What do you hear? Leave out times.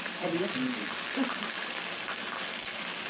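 Beef rib steak and sliced zucchini, eggplant and mushrooms sizzling steadily on an electric contact grill, a continuous frying hiss dotted with small crackles.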